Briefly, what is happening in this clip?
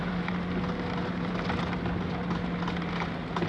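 A car driving along a narrow road: a steady engine hum under continuous tyre and road noise, with scattered clicks and rattles throughout.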